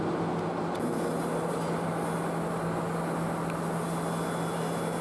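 Steady hum of a large hall's ventilation system, with a constant low tone underneath. A faint high hiss joins about a second in.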